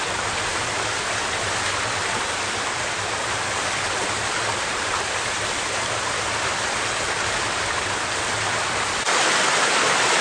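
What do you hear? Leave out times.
Small rocky forest creek rushing steadily over stones and little cascades.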